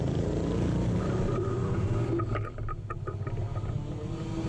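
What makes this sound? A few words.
kart engine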